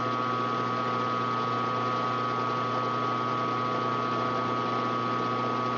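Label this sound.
milling machine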